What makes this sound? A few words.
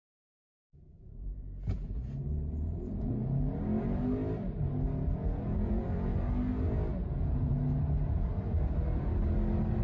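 car engine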